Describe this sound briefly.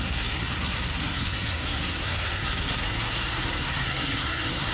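Walk-behind mini combine harvester running steadily as it cuts and threshes rice.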